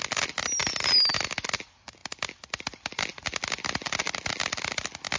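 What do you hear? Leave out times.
Live Wire consumer fireworks fountain spraying sparks with dense rapid crackling.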